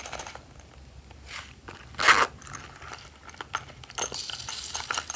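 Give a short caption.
Hands unzipping and handling small silicone zipper pouches and shaking out beads, sequins and glitter onto trays of slime.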